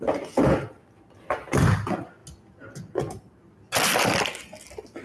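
Knocks and clatter from a plastic toy RC car being handled and set down on a desk. There are sharp knocks about one second and one and a half seconds in, and a longer rattle about four seconds in.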